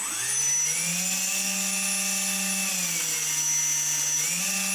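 Two small electric RC airplane motors spin up suddenly and whine. Their pitch shifts several times as the rudder stick works the differential throttle at full throw, one motor speeding up while the other slows.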